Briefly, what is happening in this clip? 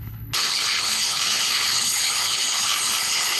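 Power tool cutting a steel hitch prong: a steady cutting hiss over a low hum.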